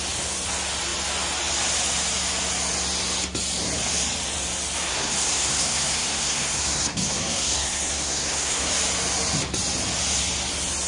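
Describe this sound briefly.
Carpet-cleaning extraction wand spraying and sucking water through its head on carpet: a steady loud hiss of spray and suction over a constant low machine hum.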